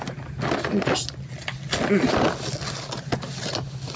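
Cardboard advent calendar box being handled and its first flap worked open: scattered small clicks, scrapes and rustles of cardboard, with a brief voice sound about two seconds in.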